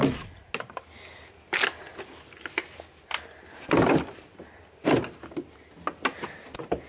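Knocks and rustling of a handheld phone camera being bumped and moved around: a string of separate, irregular thuds about a second apart, with handling noise between them.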